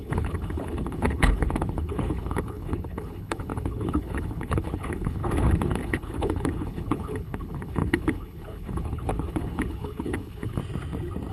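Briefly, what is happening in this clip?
Wind and choppy water against a boat's hull.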